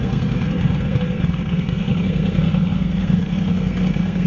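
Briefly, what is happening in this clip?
Turbocharged Harley-Davidson V-Rod's liquid-cooled Revolution V-twin idling steadily at about 1100–1300 rpm on a dyno.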